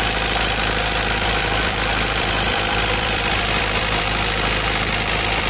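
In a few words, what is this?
car engine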